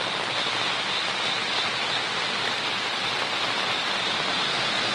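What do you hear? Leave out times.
Heavy rain falling steadily on a tent that has no rain fly, heard from inside as a dense, even hiss.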